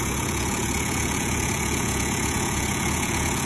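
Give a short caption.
Freshly rebuilt Isuzu 4JJ four-cylinder diesel idling steadily with an even beat.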